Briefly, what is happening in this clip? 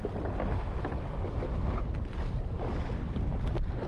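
Strong wind buffeting the microphone over a rough, choppy sea, with water washing around the boat.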